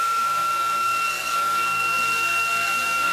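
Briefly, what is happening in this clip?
Electric motor and generator test rig running.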